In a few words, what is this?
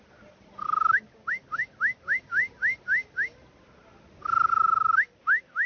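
bird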